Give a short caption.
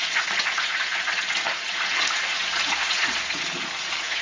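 Rohu fish steaks shallow-frying in hot oil in a nonstick pan, sizzling and crackling steadily.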